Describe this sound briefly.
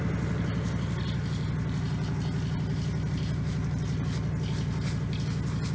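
Backhoe loader's diesel engine idling steadily, a constant low drone.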